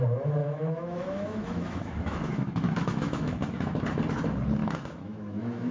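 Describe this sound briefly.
Mitsubishi Lancer Evolution rally car engine revving hard as it works through a tight corner.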